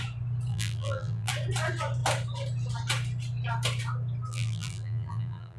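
A spoon knocking and scraping against a cooking pot as butter is stirred into macaroni: irregular sharp clicks over a steady low hum.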